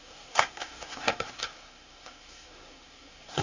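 A few light plastic clicks and taps as a clamshell hook package is handled and set down on a table, then, about three seconds in, a plastic shopping bag rustling as a hand reaches into it.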